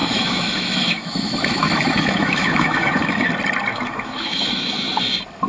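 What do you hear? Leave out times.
Scuba diver's breathing underwater: the regulator's gurgling exhaust bubbles, muffled through the camera's waterproof housing.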